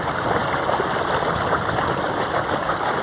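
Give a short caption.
Water rushing and splashing steadily along the hull of an inflatable dinghy under way on an electric trolling motor.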